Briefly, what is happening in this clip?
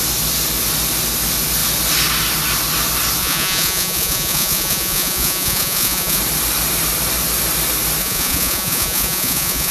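Iwata HP-CS airbrush spraying paint against a freehand shield.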